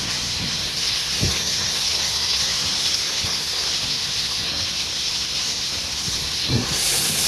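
Flour-coated chicken pieces deep-frying in a pot of hot oil, with a steady sizzle and two faint knocks.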